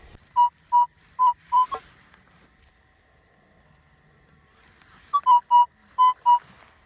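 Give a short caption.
Minelab E-Trac metal detector sounding short, high beeps all at one pitch as the coil sweeps over a buried target.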